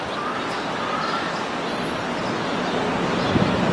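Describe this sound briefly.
Steady hiss of rain falling on a station platform and tracks.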